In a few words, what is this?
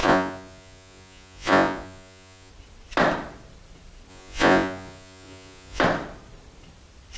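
hammer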